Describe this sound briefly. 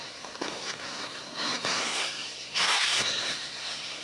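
Fabric rustle.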